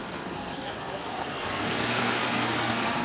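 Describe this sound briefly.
Wind rushing over the microphone of a bicycle being ridden along a road.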